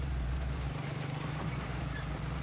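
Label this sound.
truck engine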